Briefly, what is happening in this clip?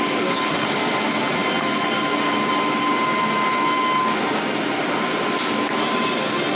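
Automatic car wash tunnel running, heard through a viewing window: spinning cloth brushes scrubbing and water spray making a steady churning noise.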